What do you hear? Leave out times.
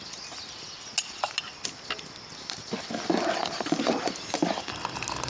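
Wood campfire crackling and popping in scattered sharp snaps.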